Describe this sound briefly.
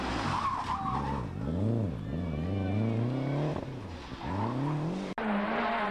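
Lancia Delta Group A rally cars driven hard past the roadside, their turbocharged four-cylinder engines revving up and dropping back over and over through gear changes and corners. Several separate passes follow one another.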